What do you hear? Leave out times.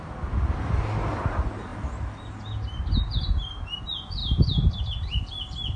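A caged songbird singing.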